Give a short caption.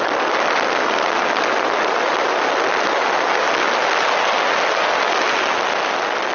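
Steady rushing road and wind noise of a vehicle driving across a dry lakebed.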